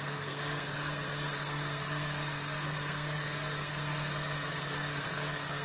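Oster countertop blender motor running steadily with a high hum, blending a kale smoothie.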